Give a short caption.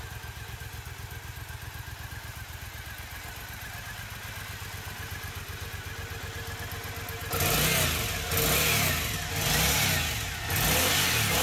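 Triumph Bonneville America 865cc air-cooled parallel-twin idling steadily.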